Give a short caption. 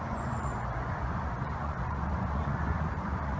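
Diesel engines of a slow-moving engineering train, a GBRf Class 66 locomotive with a high-output ballast cleaner, running as it approaches through a tunnel.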